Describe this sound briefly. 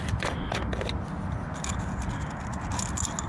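Small sharp clicks and scrapes of a plastic screw-top waterproof match case being unscrewed and a wooden match drawn out from among the matches.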